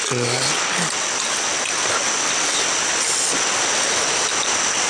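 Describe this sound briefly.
Steady outdoor hiss like running water.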